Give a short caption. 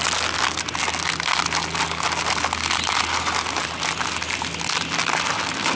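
Plastic ramen packet crinkling and crackling as it is opened and the dry noodles are broken up into a plastic container.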